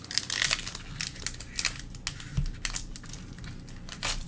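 Foil wrapper of a Pokémon trading card booster pack crinkling and tearing as it is handled and opened by hand, in irregular crackly bursts, with a dull bump about halfway through.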